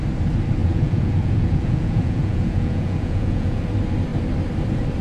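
Combine harvester running under load while harvesting corn: a loud, steady low rumble of the engine and threshing machinery, with a faint steady hum above it.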